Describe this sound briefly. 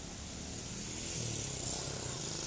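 Street traffic.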